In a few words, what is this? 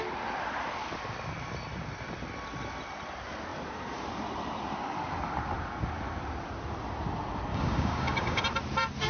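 vehicle horn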